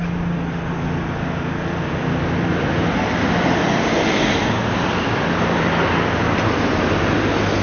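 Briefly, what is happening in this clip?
Road traffic: cars driving past close by.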